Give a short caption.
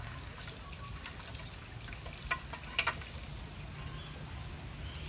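Hand tools knocking against charcoal and clay: scattered sharp clicks over a faint low rumble.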